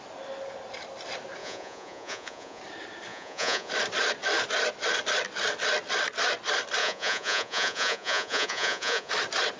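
Handmade wooden bow saw cutting through a piece of wood: a few light strokes, then from about four seconds in a steady run of quick strokes, about three a second. The paracord-tensioned blade is still not quite tight enough and bows in the cut.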